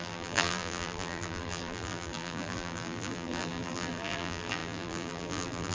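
Shopping cart rolling on a concrete store floor with light clicking, over a steady low hum, with a sharp clack about half a second in.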